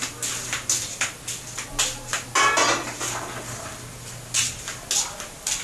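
Kitchen clatter of dishes and utensils: a string of small clicks and knocks, with one louder clatter about two seconds in, over a steady low hum.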